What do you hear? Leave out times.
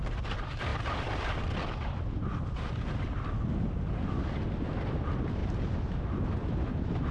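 Wind buffeting a GoPro's microphone on a fast snowboard run, over the steady hiss and scrape of the board sliding on chopped, packed snow.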